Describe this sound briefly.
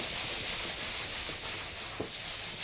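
Sliced mushrooms sizzling in butter in a stainless steel frying pan while they are stirred with a silicone spatula.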